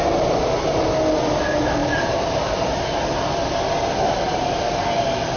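MTR C-Train metro car running, heard from inside the carriage: a steady rumble of wheels on rail with a faint whine that drifts slightly in pitch.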